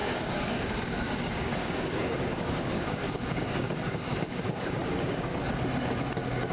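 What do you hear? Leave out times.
MBTA commuter rail push-pull train rolling past: steel wheels on the rails.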